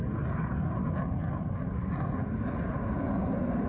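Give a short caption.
F-22 Raptor fighter jet's engines, loud and steady as it flies past. The high hiss dulls gradually as the jet draws away.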